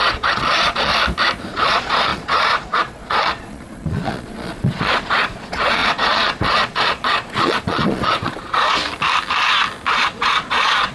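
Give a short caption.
Furby toy's internal motor and gears creaking and scraping in quick, irregular bursts as it is stroked and moves.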